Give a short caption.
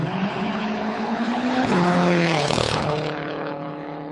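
BMW M5 F10 twin-turbo V8 accelerating hard past.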